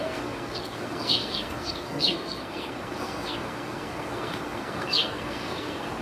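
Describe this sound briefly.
Small songbirds chirping.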